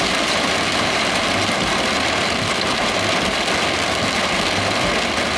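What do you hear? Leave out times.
Heavy rain falling steadily on a car's roof and windscreen, heard from inside the car, with a low engine rumble underneath.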